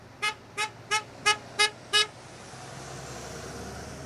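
A passing vehicle's horn honking six quick, evenly spaced toots, about three a second, in support of the farmers' protest as the roadside signs ask. A vehicle engine rumbles steadily underneath and grows a little louder after the honking.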